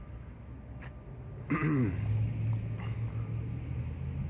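City traffic: a vehicle engine hum that swells briefly and drops in pitch about two seconds in, then runs on as a steady low hum.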